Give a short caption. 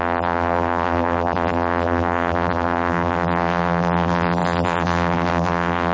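Steady outdoor background noise.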